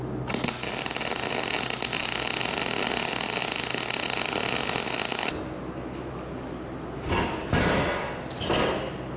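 Arc welder crackling for about five seconds while laying a build-up weld bead on a worn steel rerailing frog, over a steady low hum. Near the end come three sharp sounds that fall in pitch.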